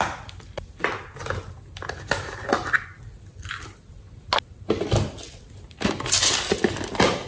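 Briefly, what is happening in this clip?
Small plastic containers handled and opened one after another, with irregular clicks, scrapes and crinkles of plastic as lids come off and the contents are tipped out.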